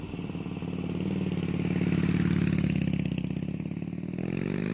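Motorcycle engine running, swelling in loudness to a peak about halfway through, then easing, with its pitch starting to rise near the end as it is revved.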